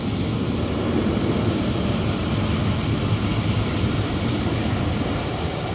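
Automatic car wash spraying water over the car, heard muffled from inside the cabin as a steady rushing. A single voice-like call rises in pitch at the very end.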